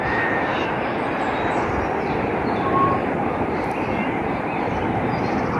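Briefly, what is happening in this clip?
Steady outdoor background noise, a hum like distant town traffic, with a few faint bird calls over it.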